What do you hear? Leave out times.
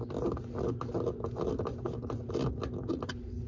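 Hand screwdriver turning and scraping in the screw heads as the wood screws of a plastic CableClam cable entry are cranked down tight, compressing its rubber seal washer: a run of irregular short clicks and scrapes.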